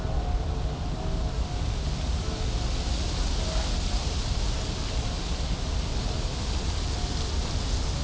Tempelhofer Feld, Berlin, Deutschland - summer afternoon ambience
at the poplar trees, summer Sunday afternoon ambience with wind and lots of human activity in a distance
(Sony PCM D50, Primo EM172)